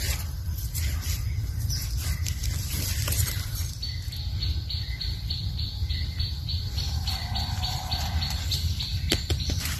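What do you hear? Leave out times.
Forest ambience: birds calling now and then over a steady high insect buzz that stops and starts, with a few sharp rustles and clicks of dry leaves being handled.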